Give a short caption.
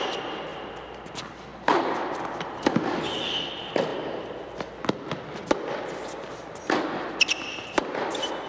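Tennis rallies on an indoor hard court: sharp racket strikes and ball bounces, with short high squeaks from players' shoes on the court. The hall makes the strikes echo.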